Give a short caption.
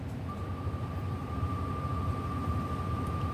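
On-screen spinning name wheel's tick sound from a laptop.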